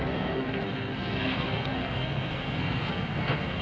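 Steady drone of airliner engines on an airport apron: an even, unbroken hum with a few faint steady tones.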